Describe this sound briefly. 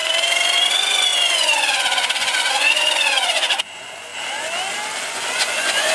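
Cordless-drill motor driving a homemade electric longboard's rear wheel in a burnout, whining as the wheel spins in place on sandy pavement, over a hiss of spraying grit.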